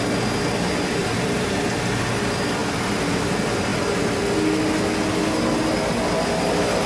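Steady, loud drone of a seaplane's propeller engines heard from inside the cabin.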